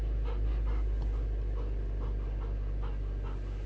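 Golden retriever panting close by, a steady rhythm of about three pants a second.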